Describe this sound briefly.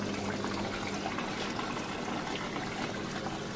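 Far washing machine with water running in it: a steady rush and trickle of water over a low, even electrical hum.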